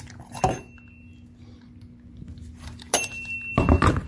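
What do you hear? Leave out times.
Ratchet wrench clicking as it unscrews the oil filter housing cap on a BMW N20 four-cylinder engine.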